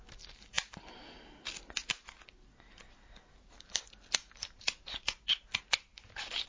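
Hard shell of a raw slipper lobster cracking and snapping as fingers pry at it, heard as a run of sharp clicks and crackles. The shell is too hard to open easily by hand.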